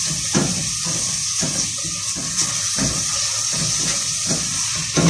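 Grated carrot and onion sizzling steadily as they fry in oil in a stainless-steel pot, with a silicone spatula stirring them in repeated strokes.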